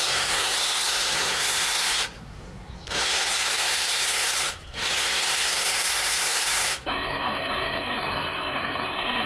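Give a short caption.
Electric hedge trimmer running as it cuts along a hedge, its motor note dipping and rising as the blades take load.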